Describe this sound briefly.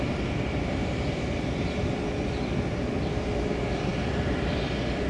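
Tugboat's diesel engine running with a steady low drone as the boat passes under way.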